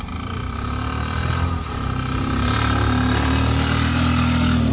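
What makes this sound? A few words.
motorcycle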